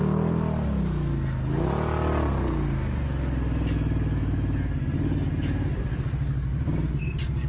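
ATV engine revving: the pitch drops about a second in, rises and falls again in a quick rev, then settles into steady running with a few light clicks of clatter.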